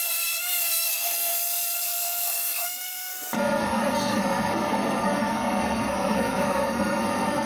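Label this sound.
angle grinder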